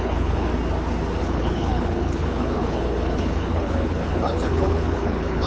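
A steady low rumble of outdoor background noise with indistinct voices talking in the background.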